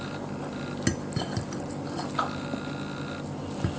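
A few faint clicks and light scrapes of a fork against a plate as food is gathered up, over a low steady room hum.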